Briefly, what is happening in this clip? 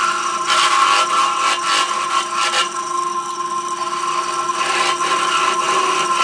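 Wood lathe running with a steady whine while a turning tool cuts the base of a spinning wooden bowl, a dense scraping of wood being cut away.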